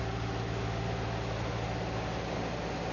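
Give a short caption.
Maserati Quattroporte's 4.2 V8 idling steadily just after an oil change, with the oil warning light out and the engine sounding good.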